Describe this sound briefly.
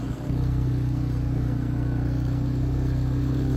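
A car's engine and road noise heard from inside the car while it drives.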